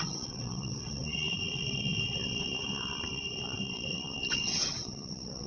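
A steady high-pitched trill, like an insect's, running without a break, with a second, lower whistling tone joining it from about a second in until near the end. A brief rustle of cloth comes near the end.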